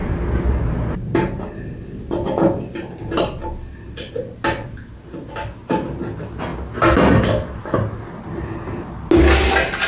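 Plastic body panels of a motorcycle being handled and worked loose with a screwdriver: scattered clicks, knocks and rubbing of plastic, with two louder knocks in the second half.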